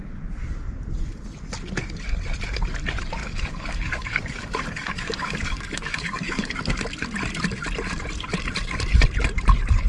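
Water trickling and sloshing, with many small crackles, cutting off abruptly about nine and a half seconds in.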